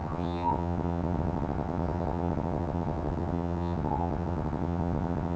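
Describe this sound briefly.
Raven giving a few short, soft calls.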